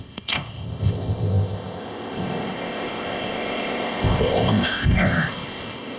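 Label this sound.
heater fan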